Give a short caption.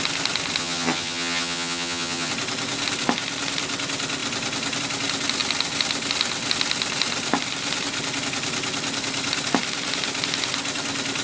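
Teletype Model 33 ASR printing continuously: a steady motor hum under the rapid clatter of its typing mechanism, with occasional sharper knocks as lines end.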